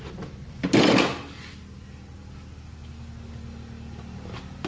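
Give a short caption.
A few light metal clicks from pliers on a tyre's inner tube.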